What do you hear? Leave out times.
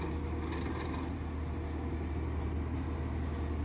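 Heavy diesel construction machinery running steadily with a deep, continuous rumble: a Dynapac single-drum soil roller compacting close by, with a Hidromek 102B backhoe loader working further off.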